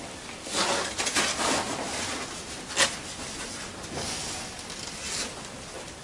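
Paper sack of plaster and plastic jug being handled: irregular rustling and scraping, with one sharp knock about two and a half seconds in.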